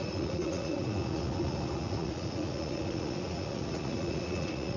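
Steady hum and hiss of an airliner cabin's air system while the plane is parked for boarding, with a couple of constant low tones.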